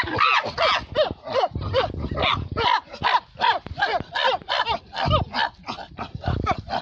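Chimpanzees calling while they feed: a rapid string of short pitched calls that rise and fall, about three or four a second, overlapping from several animals. These are food calls of chimpanzees eating fruit together.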